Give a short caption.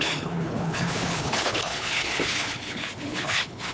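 Long-handled baker's peel scraping and sliding across the stone floor of a wood-fired oven as a pide is slid in and the peel is drawn back out, with scattered knocks.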